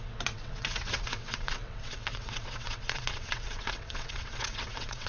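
Paper banknotes, US twenty-dollar bills, being counted by hand: a fast, steady run of short papery flicks, several a second, as bills are peeled off the stack one by one.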